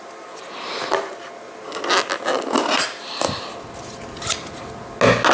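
Scraping, picking and tapping at the plastic shrink wrap on a cardboard trading-card box while trying to break it open: scattered sharp clicks and short scratchy rustles, the loudest a scrape about five seconds in.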